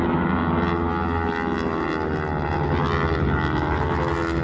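North American T-6 Texan radial engines droning through aerobatic flight. The drone holds steady and sinks slightly in pitch over the last couple of seconds.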